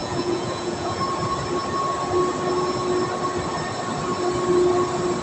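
Drilling rig machinery running: a loud, steady mechanical din with a held whine over it.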